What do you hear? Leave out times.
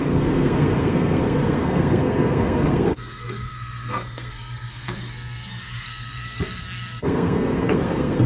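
Steady mechanical running noise with a low hum.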